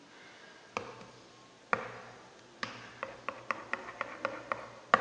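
Metal spoon knocking against the side of a bowl while stirring a thick yogurt mixture: single taps about a second apart, then a quick run of about five taps a second, and a louder knock near the end.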